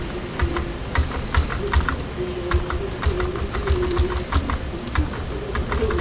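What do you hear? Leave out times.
Computer keyboard keys tapped repeatedly at an irregular pace, faint.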